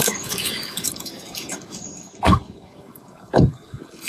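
Movement and handling noise of someone climbing out of a car: faint rustling, then two dull thumps about a second apart, and a brief hiss near the end.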